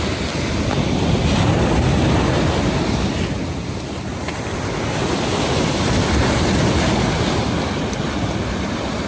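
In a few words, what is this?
sea surf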